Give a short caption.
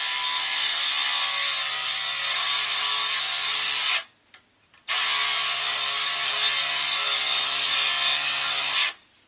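Electric drill with a 15/32-inch bit boring a hole through the bandsaw's metal access panel.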